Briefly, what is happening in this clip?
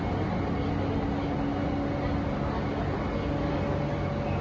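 E235 series electric train heard from inside a passenger car while running: a steady rumble of wheels on rail with the hum of the traction motors and inverter, its tones shifting slightly in pitch a few times.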